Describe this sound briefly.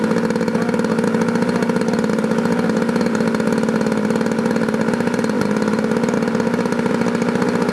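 DLA 56 single-cylinder two-stroke petrol model-aircraft engine running on a test stand at a steady speed.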